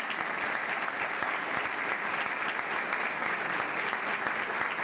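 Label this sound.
applause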